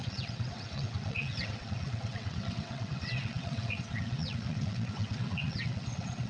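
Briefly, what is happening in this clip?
Small birds calling.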